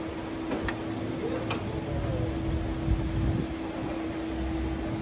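A steady mechanical hum over a low rumble, with two short clicks about one and two seconds in.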